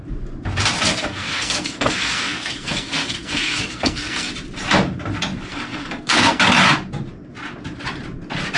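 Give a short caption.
Renovation work by hand on a gutted wood-framed wall: irregular knocks, scrapes and clatters.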